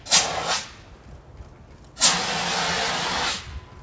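Hand-held fire extinguisher discharging in two bursts of hiss: a short one near the start and a longer one of about a second and a half in the middle, sprayed onto a burnt duvet to put out the fire.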